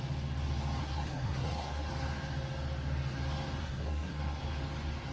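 EMD F59PHI diesel locomotive pulling away under power, a steady heavy engine drone.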